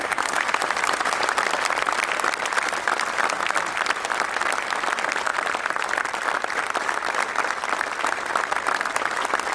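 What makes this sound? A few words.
crowd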